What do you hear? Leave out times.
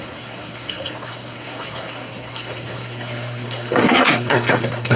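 Water trickling from the return drain pipe into the hydroponic reservoir tub, over a steady low hum.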